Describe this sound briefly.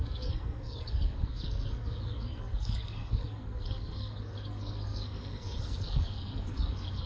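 Small birds chirping and singing without a break, over a low rumble.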